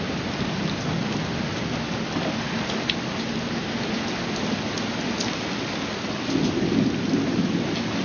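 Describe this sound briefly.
Thunderstorm: rain hissing steadily.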